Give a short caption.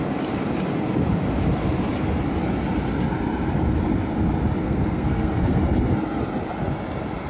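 Heil Multipack rear-loader garbage truck running, its diesel engine and hydraulic packer working through a packing cycle.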